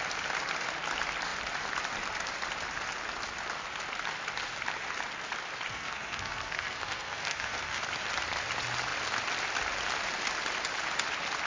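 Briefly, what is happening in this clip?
Large audience applauding: dense, even clapping in a reverberant concert hall.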